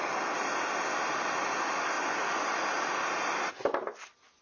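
Handheld propane torch burning with a steady hissing flame that cuts off about three and a half seconds in. A few short metallic knocks follow.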